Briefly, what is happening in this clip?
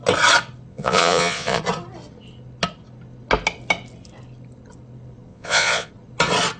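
A metal spatula and spoon scraping and knocking against a cast-iron skillet as food is scraped out of it. The scrapes come in quick runs with short pauses.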